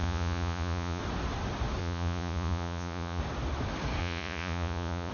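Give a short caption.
Wind rushing through the trees and buffeting the phone's microphone.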